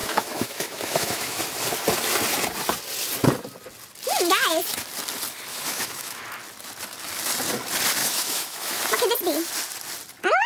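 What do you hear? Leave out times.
Cardboard mailing box being torn open by hand: loud ripping and crackling of cardboard and packing tape, with short pitched squeals now and then.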